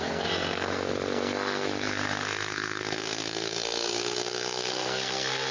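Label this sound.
car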